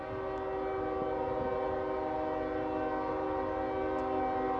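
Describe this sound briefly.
Diesel locomotive air horn sounding a chord for the grade crossing.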